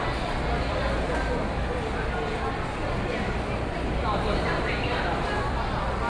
Luodong Station, Yilan County - Station hall
in the Station hall, Tourist
Luodong Township, Yilan County, Taiwan, 28 July 2014